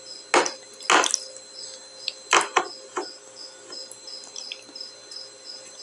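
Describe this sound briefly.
A metal spoon knocks and scrapes against an aluminium pot while creamy pasta in white sauce is stirred, in a dozen or so scattered clanks.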